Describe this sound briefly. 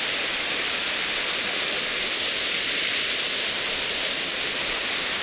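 Small waterfall pouring into a rock pool.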